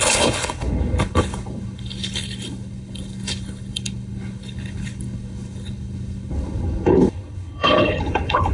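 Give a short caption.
Tough outer leaves being snapped and torn off globe artichokes and the artichokes cut down with a chef's knife on a wooden cutting board.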